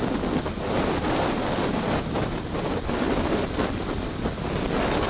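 Wind buffeting the microphone of a motorcycle riding at speed: a loud, steady rush with road noise underneath.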